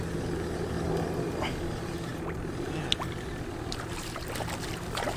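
A boat's motor running at low speed: a steady low hum that weakens a little past halfway, with a few small clicks over it.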